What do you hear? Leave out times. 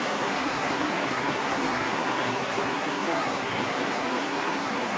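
Fast white-water river rushing over a stony bed: a steady, unbroken rushing of water.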